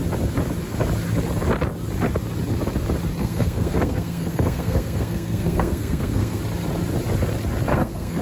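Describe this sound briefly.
Rigid inflatable boat running fast: a steady engine drone under heavy wind buffeting on the microphone and rushing water. A few sharp slaps or splashes as the hull meets the water.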